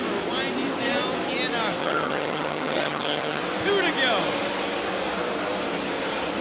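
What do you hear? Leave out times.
Several 410 sprint cars' methanol V8 engines running steadily around a dirt oval, heard from trackside, with voices mixed in.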